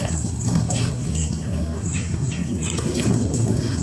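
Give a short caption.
Kayak paddling: water dripping and trickling off the paddle blades and splashing lightly as they dip in, in many small irregular drips.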